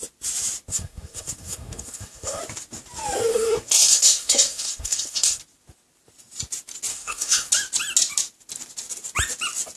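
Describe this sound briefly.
Newborn puppies squeaking and whimpering.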